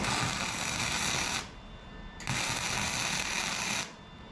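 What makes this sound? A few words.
welder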